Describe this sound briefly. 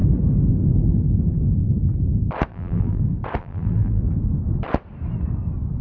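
Cluster bomb submunitions detonating over armour targets.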